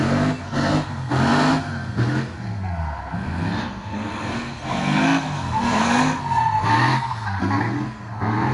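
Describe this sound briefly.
Pickup truck doing a burnout: the engine revs up and down over and over while the tires squeal and skid on the pavement.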